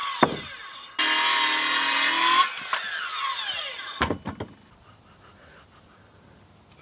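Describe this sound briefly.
Cordless circular saw cutting a wooden board in two bursts, the motor winding down with a falling whine after each.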